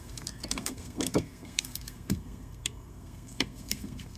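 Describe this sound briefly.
Irregular clicks, taps and light clatter of small hand tools and plastic mouse parts being picked up and set down on a silicone work mat, during the bench disassembly of a gaming mouse.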